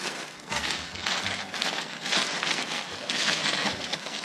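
Large clear plastic bag full of plastic ball-pit balls rustling and crinkling as it is grabbed and handled, loudest in the second half.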